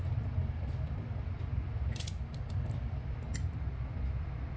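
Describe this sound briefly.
A perforated stainless-steel spoon scraping and clinking against a steel pan as cooked rice is stirred together with tomato thokku, with a few sharp metal clicks over a steady low hum.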